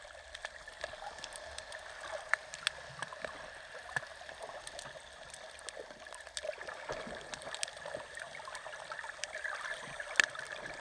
Bundeena, NSW, Australia - (Spring) Inside Bundeena Bay At Midday
I'm not sure what all the sound sources are. There were lots of little fish around the microphone so I'm assuming they were one of the vocalists.
Two JrF hydrophones (d-series) into a Tascam DR-680.
Bundeena NSW, Australia, September 2014